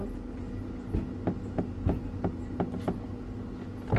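Tabla keeping a soft, even beat of about three strokes a second over a steady held tone, with a louder stroke at the start and another near the end.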